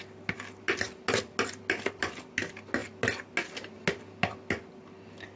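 A run of sharp, light taps, about three to four a second, as a plastic container is knocked and scraped by hand to empty grated potato mixture into a frying pan; the taps stop about four and a half seconds in.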